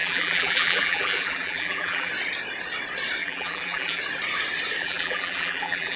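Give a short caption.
Heavy rain falling steadily on a concrete courtyard, steps and potted plants: a dense hiss of countless drops and small splashes.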